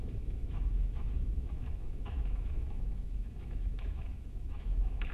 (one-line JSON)
{"title": "Metal Flagpole in a High Wind, Southwold, Suffolk, UK - Flagpole", "date": "2019-05-30 00:03:00", "description": "At midnight a strong wind is blowing from the left and I attach a single piezo contact mic to the tall metal pole.\nMixPre 3 with 2 x Sennheiser MKH 8020s in a windscreen wrapped with woolen scarves and 1 x inexpensive piezo contact element.", "latitude": "52.33", "longitude": "1.68", "altitude": "4", "timezone": "Europe/London"}